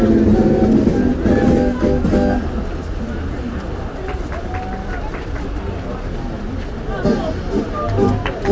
charles brigde prague - a walk over charles bridge
Prague, Czech Republic, 9 August 2008, 16:41